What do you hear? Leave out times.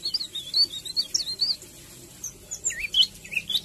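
Caged leafbird singing.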